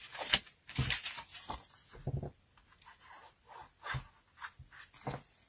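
Cardstock and patterned paper being handled: faint, irregular rustles and scrapes with a few soft taps as card panels are pressed down, lifted and laid on the mat.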